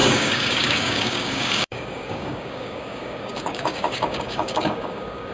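Water from a tap rushing into a stainless-steel sink, rinsing away fish scales, which stops abruptly about one and a half seconds in. After it, a few light knife taps on a plastic cutting board over a quiet background.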